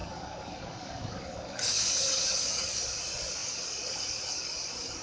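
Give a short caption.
Interior of an Amtrak passenger train rolling slowly through a station: low rumble with a few thumps and a faint whine falling in pitch as the train slows.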